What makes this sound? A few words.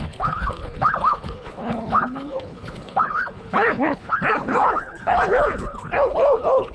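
dog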